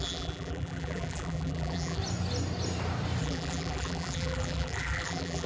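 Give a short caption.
Outdoor monsoon-rain ambience: a steady hiss over a constant low wind rumble. Small birds chirp now and then.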